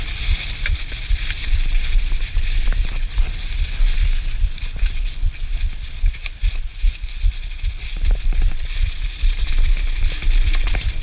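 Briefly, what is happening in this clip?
Mountain bike rolling fast over a dry, leaf-covered dirt trail: the tyres crackle through fallen leaves, with scattered clicks and knocks from the bike, and wind rumbles over the camera's microphone.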